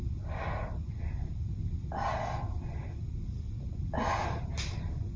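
A woman breathing hard during kettlebell lunges, short heavy breaths in and out coming every second or two in time with her reps, over a low steady hum.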